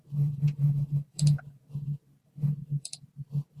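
A couple of computer mouse clicks over a low, pulsing hum.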